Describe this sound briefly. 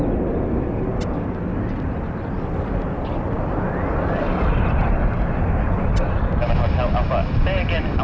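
ShinMaywa US-2 amphibian's four turboprop engines droning as it climbs away after takeoff, with voices heard over it.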